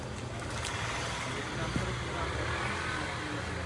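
Steady low background rumble with faint voices.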